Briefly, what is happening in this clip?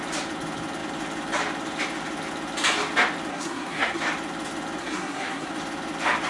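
Home-movie film projector running: a steady mechanical whir with the rapid clatter of the film advance, and a few sharper clicks now and then.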